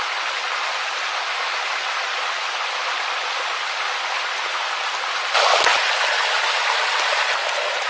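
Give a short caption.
Steady outdoor hiss, like rain or running water, that jumps up and down in level several times at cuts.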